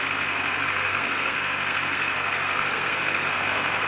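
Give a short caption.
A steady mechanical hum, like a motor or engine held at constant speed, with a high whine over a low drone.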